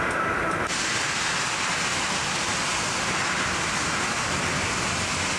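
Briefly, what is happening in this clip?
Compressed air hissing steadily from a fuel-valve pressure-test rig as the air is vented.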